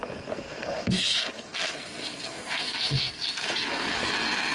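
Aerosol cans of shaving cream spraying, hissing in short bursts and then more steadily from about halfway through.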